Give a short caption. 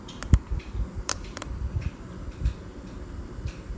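Scattered small clicks and low knocks as fingers press and hold two buttons together on a handheld four-button gate remote, with handling noise.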